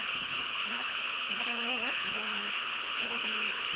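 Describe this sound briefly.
A steady, unbroken high drone of an insect chorus. Faint voices come and go behind it.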